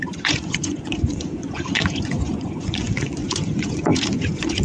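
Water lapping against the hull of a small outrigger boat adrift, with scattered light clicks and knocks, the loudest about two seconds and about four seconds in.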